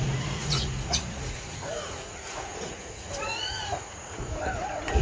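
Rhesus macaques giving short, squeaky arching calls, several together a little past halfway. A couple of light clicks come about half a second in, and a sharp tap near the end.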